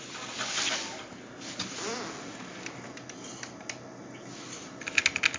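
Soft rustle of handling noise, then a quick run of computer keyboard key presses, about ten clicks in a second, near the end.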